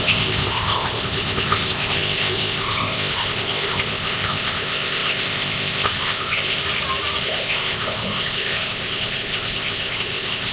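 Pieces of hilsa (ilish) fish lightly frying in a little hot oil in a pan, sizzling steadily.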